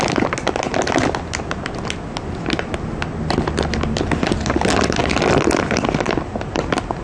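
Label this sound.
plastic bag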